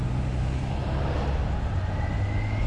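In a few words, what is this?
vehicle engine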